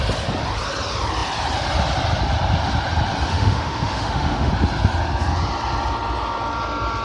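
Combine harvester running as it cuts oilseed rape, heard across the field as a steady mechanical drone that fades slightly as the machine moves away. A few steady tones come in near the end.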